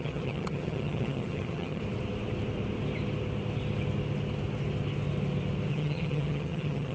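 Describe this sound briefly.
Steady machine hum of poultry-house ventilation fans under a dense, continuous chorus of high peeping from thousands of two-week-old broiler chicks.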